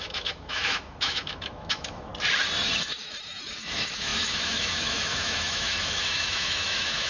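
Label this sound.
power driver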